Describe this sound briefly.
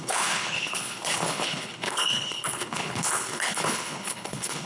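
Badminton racket strokes on a shuttlecock: sharp cracks at irregular intervals.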